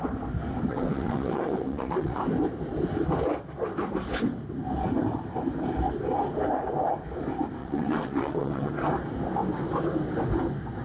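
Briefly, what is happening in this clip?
Fajar Utama Yogyakarta passenger train running, heard from the rear vestibule of the last carriage: a steady rumble of wheels on rail with irregular clicks and knocks throughout.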